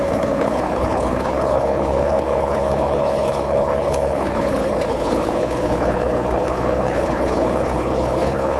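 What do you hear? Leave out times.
Small gasoline engine of a motorized ski-track propulsion unit running hard under load.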